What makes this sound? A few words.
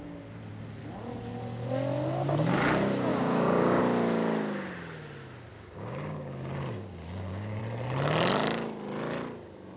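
car engine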